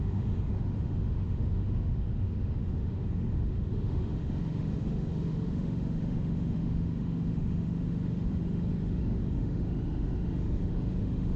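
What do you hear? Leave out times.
1964 Honda CA77 Dream's 305cc four-stroke twin-cylinder engine running steadily while the bike is ridden along, with wind rush over the on-bike microphone.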